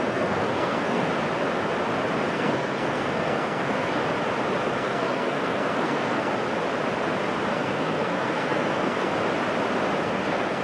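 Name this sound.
river rapids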